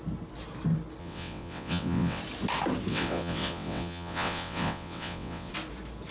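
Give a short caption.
Fat-bike rubber inner tube being handled and flexed by hand, with rubbing and scattered knocks.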